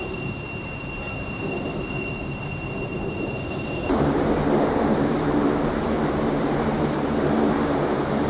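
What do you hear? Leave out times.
Jet aircraft engines running at idle: a steady rumble with a thin high whine.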